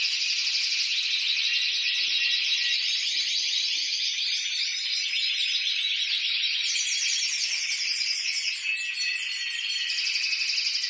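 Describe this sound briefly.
Many Spanish Timbrado canaries singing together, a dense, high chorus of fast metallic trills and rolls that keeps going without a break.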